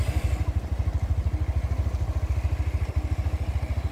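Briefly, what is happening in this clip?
A vehicle travelling along a road.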